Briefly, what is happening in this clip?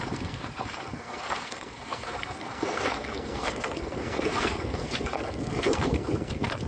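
Wind buffeting the microphone over small waves lapping at a stony shoreline.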